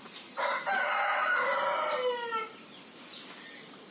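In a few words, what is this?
rooster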